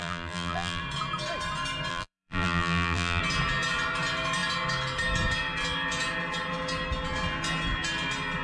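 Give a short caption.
Large cowbells on a herd of cows walking past, many bells clanging unevenly and overlapping.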